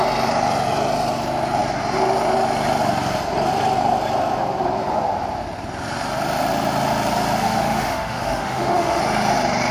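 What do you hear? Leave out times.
Go-kart engine running steadily as the kart drives around the lot, its pitch shifting a little.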